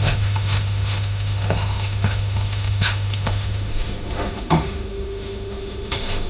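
Rice frying in a nonstick pan, stirred and turned with a slotted spatula: irregular scrapes and taps of the spatula against the pan over a light sizzle.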